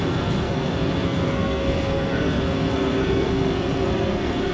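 Steady low drone of a large passenger ferry's engines and machinery heard on board, with a faint constant hum.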